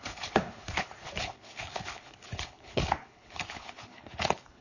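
A plastic basin of whole raw fish being handled and jostled on a counter: a run of irregular knocks and clatters as the basin and fish are shifted about.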